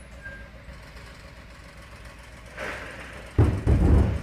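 Explosion: a sudden, very loud low boom about three and a half seconds in, rumbling on for about a second over steady background noise.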